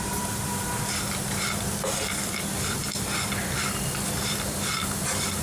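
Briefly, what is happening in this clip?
Wooden spatula stirring and scraping chopped dates and nuts around a nonstick pan as they sauté in ghee.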